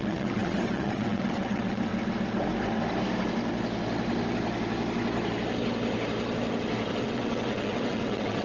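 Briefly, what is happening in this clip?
Kubota M125X tractor's diesel engine running at idle.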